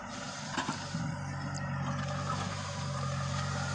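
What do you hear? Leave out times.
JCB backhoe loader's diesel engine running under load as the backhoe arm digs and lifts a bucket of rocks.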